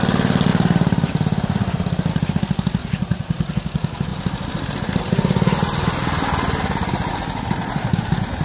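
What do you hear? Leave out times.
1952 Tobec motorcycle engine running at low speed, the throttle opened and closed again and again so the revs keep rising and dropping back.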